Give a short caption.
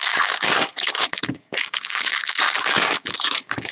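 Foil wrappers of trading-card packs being torn open and crumpled by hand.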